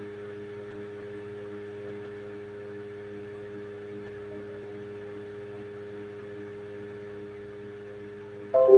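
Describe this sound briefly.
Steady electrical hum of several even tones on the audio line.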